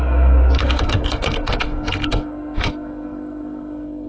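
Computer keyboard typing: a quick run of about a dozen keystrokes over a second and a half, then one last separate keystroke a moment later.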